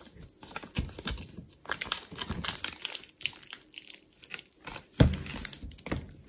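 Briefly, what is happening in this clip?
Plastic zip-top bag crinkling and rustling as it is handled and held open.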